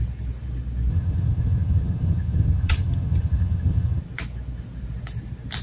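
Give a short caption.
Small reagent capsule from a soil pH test kit being twisted and worked open by hand.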